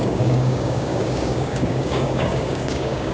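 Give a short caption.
Road traffic crossing the bridge: a steady low hum of passing vehicles.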